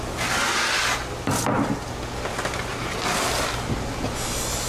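A whole bluefin tuna being slid and turned over on a cutting table: two rasping scrapes and a sharp, heavy thump about one and a half seconds in.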